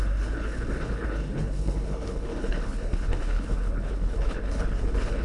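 Steady low rumble of a car driving, its engine and road noise heard from inside the cabin through a dashcam microphone.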